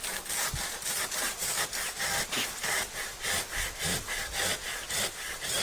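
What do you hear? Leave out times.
Hand saw cutting wood.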